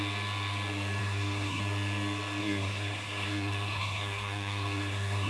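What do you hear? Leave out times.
FLEX ORE 150 mm random orbital sander running on its 3 mm stroke, sanding car clear coat with abrasive paper under no pressure: a steady, even hum with a hiss of the paper on the paint.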